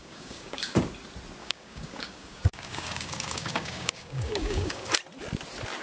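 Footsteps and handling noise from a handheld camera being carried through a house and out a door, with scattered knocks and thumps; the sharpest knock comes about two and a half seconds in.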